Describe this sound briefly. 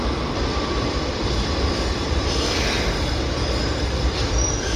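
Kotoden 1200 series electric train pulling into the platform.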